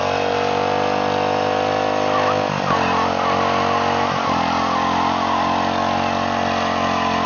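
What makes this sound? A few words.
lawn tractor engine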